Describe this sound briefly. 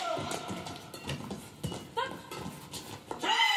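Badminton rally: repeated sharp racket hits on the shuttlecock, short squeaks of court shoes, and players' shouts.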